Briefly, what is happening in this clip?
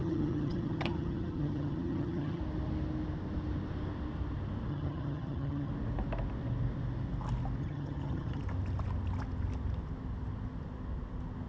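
Low, steady drone of a distant engine, its pitch sinking slowly, over a muffled rumble. A few light clicks and taps come from handling a small bream and its jighead.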